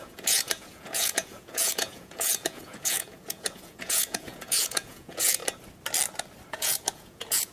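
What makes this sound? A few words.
ratchet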